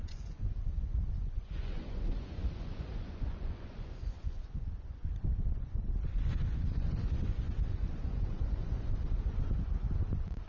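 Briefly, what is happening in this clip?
Wind buffeting the microphone with a heavy low rumble, over the wash of surf that swells and fades several times.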